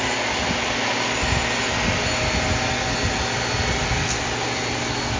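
Hart Pro bagless upright vacuum cleaner running on carpet with its brush roll spinning: a steady rush of air with a steady motor hum.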